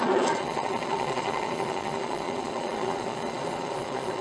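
Benchtop drill press motor switched on just at the start, then running steadily with an even hum as the bit spins up.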